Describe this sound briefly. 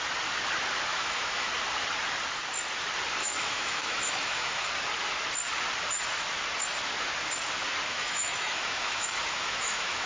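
Wild birds calling over a steady background hiss.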